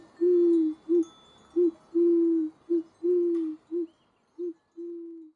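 Common wood pigeon cooing: a run of low, hollow coos, short notes alternating with longer, slightly falling ones, ending on a long coo.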